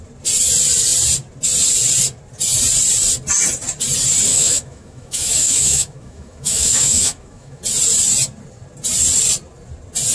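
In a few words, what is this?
spray can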